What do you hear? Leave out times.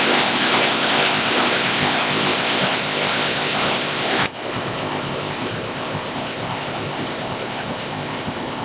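Waterfall water rushing and splashing over rock cascades, a steady loud roar of white water.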